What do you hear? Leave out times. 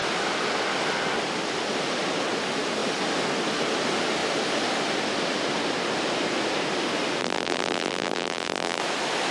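Pacific surf breaking and washing in over shoreline rocks.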